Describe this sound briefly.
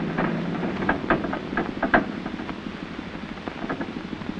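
Forklift engine running and changing pitch as it moves and lifts.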